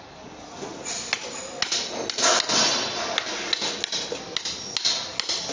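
Hand hammer striking steel, driving a sprocket onto its shaft: a run of sharp, ringing metal blows at about two a second, starting about a second in.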